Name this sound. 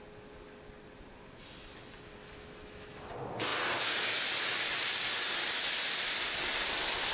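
rocket venting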